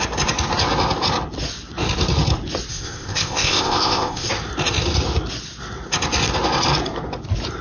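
Plastic scratcher tool scraping the coating off an instant lottery scratch ticket in uneven strokes.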